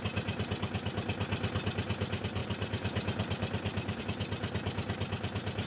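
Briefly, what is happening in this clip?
Boat engine running steadily with a fast, even pulse, heard loud from on board as the boat cruises along a river channel.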